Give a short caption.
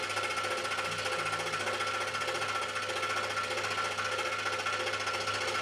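Scroll saw running and cutting a stack of thin basswood, a steady fast mechanical noise with a constant hum.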